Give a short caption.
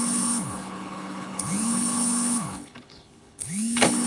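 Canon Maxify MB2340 inkjet printer printing during nozzle maintenance.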